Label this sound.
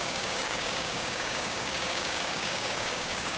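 sewing machine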